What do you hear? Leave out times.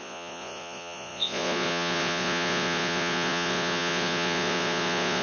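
Clicks and knocks of a brass alcohol stove and its fuel bottle being handled.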